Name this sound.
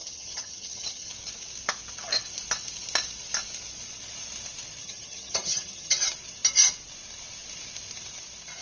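chopping and frying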